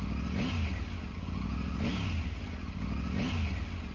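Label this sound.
motorcycle exhaust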